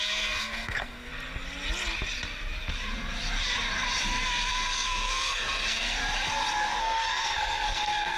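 Distant drift cars' engines revving up and down as they slide around the circuit, with tyres squealing. A single sharp crack comes about half a second in.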